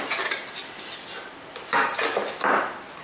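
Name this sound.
plywood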